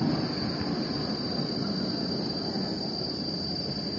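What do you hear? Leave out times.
Luge cart rolling down a concrete track: a steady rolling rumble from the wheels.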